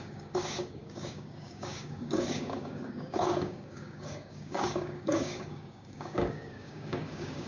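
A dry mix of grated coconut, powdered sugar and cardamom powder being stirred in a bowl: soft scraping with a scattering of light knocks, over a faint steady hum.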